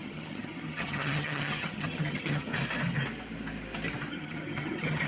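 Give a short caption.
Komatsu PC78US mini excavator's diesel engine running with a steady hum.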